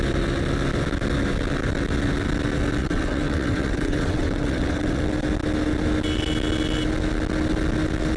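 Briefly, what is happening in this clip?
Hero Honda CBZ Star's 156 cc single-cylinder engine accelerating hard from first gear, with wind rush.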